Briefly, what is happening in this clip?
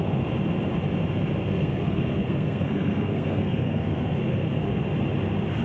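Steady engine and propeller noise of a de Havilland Canada Otter in flight, heard from inside the cabin, with a thin steady high tone on top.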